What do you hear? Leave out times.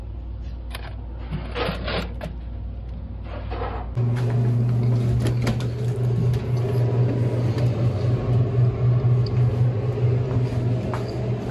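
Clicks and knocks of a vending machine being unlocked and opened, with its cash hardware handled, over a steady machine hum.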